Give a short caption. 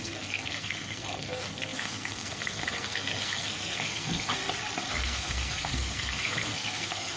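Pieces of aar fish (a large catfish) frying in hot oil in an aluminium kadai, a steady loud sizzle. A metal spatula turning the pieces scrapes and knocks against the pan a few times.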